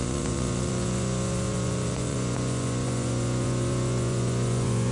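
Steady electrical mains hum and buzz with a light hiss, the noise floor of an analog videotape transfer over a blank picture; two faint ticks a little over two seconds in.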